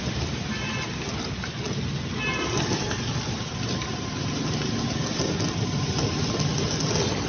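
Steady low rumble of road traffic, with two faint short high tones about a half and two and a half seconds in.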